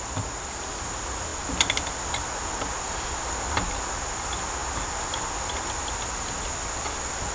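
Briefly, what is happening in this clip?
Scattered light clicks of a hand tool against metal as the bolts of a pressure washer pump are worked in a little at a time, over a steady high hiss.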